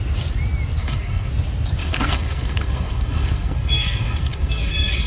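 Outdoor ambience: a steady low rumble with scattered light clicks and rustles, and a few short high chirps, most of them clustered about three and a half to five seconds in.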